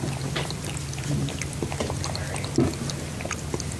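A cat licking at a dry chrome drain stopper: faint, irregular little tongue clicks, with one sharper tap about three seconds in.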